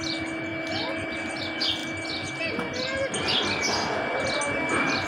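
Small birds chirping, with short high chirps repeating several times a second, over a faint steady hum.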